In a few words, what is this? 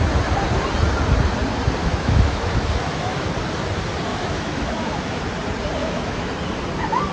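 waterfall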